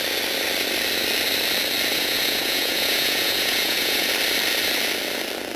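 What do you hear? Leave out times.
Electric motors driving the plastic gear trains of a motorized Lego Technic 8258 model.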